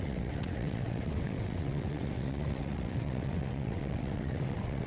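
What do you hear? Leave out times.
Steady low rumbling wind buffeting the phone's microphone.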